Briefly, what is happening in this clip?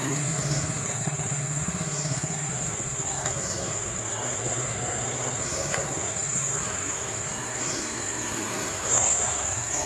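Insects, crickets or cicadas, keep up a steady high-pitched drone throughout.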